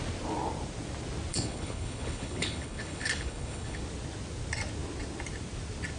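Pliers working a bumper-diffuser alligator clip, bending it back into shape: a handful of faint, sharp clicks at irregular intervals.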